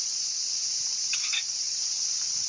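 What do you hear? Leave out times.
A steady, high-pitched drone of summer insects, with a few light clicks and taps of metal cookware being handled.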